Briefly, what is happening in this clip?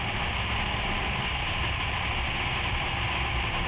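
Motorcycle cruising at highway speed: a steady loud wind rush over the microphone with the engine's low hum underneath.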